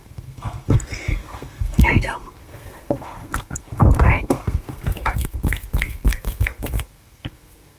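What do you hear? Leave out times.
Close-mic handling sounds.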